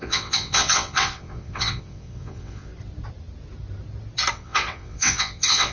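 Light, sharp metallic ticks from a thin steel rod turning a nut on the bead roller's bearing-block bolt, the rod knocking against the nut and bracket: a quick run of ticks over the first two seconds, a pause, then another run from about four and a half seconds in.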